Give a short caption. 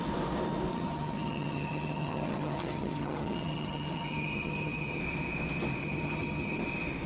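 Train running on rails: a steady rumble with a constant whine.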